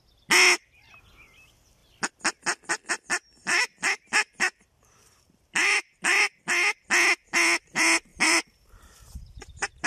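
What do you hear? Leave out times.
Hand-held duck call blown to imitate a mallard hen, the quacking used to lure drakes.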